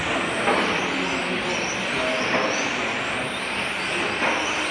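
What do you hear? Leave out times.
Several 1/10 electric RC touring cars with 17.5-turn brushless motors racing: overlapping high-pitched motor whines rising and falling as the cars accelerate and slow through the corners, over a steady hall noise.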